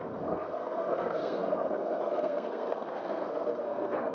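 Wheels rolling fast over rough asphalt: a steady, loud rolling roar as the rider is towed along by a husky on a leash.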